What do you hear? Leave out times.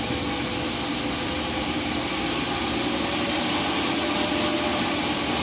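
Radio-controlled jet-dryer trailer's jet running.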